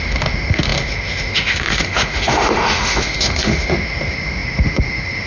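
A picture book's page being turned by hand: paper rustling with a few soft clicks and scrapes over a couple of seconds, over a faint steady high-pitched tone.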